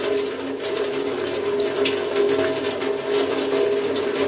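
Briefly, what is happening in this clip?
A steady drone of a few held low tones, with dry, irregular clicking and rattling over it.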